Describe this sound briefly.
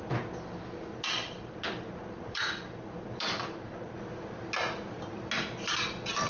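Metal canning lids clinking against a glass bowl and jar mouths as they are lifted out with a magnetic lid wand and set on jars of tomato sauce.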